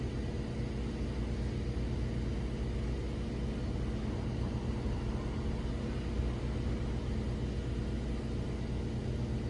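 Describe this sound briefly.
Car wash equipment running with a steady low machine hum under the hiss of water spraying from a hose.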